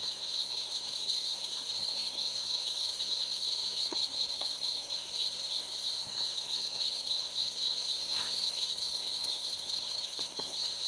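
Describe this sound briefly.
A steady chorus of night insects, a rapid pulsing trill with no break, with a few faint ticks scattered through it.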